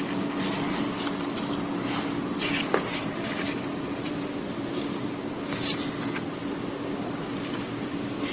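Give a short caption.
Romanian polymer banknotes handled on a wooden table: short plastic-like rustles and crinkles come a few times as the notes are moved and swapped, over a faint steady hum.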